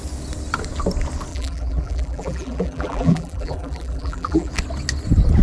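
Sound aboard a small fishing boat at sea: a steady low rumble with scattered knocks and clicks. A louder rushing surge comes about five and a half seconds in.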